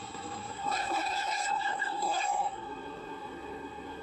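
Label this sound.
train horn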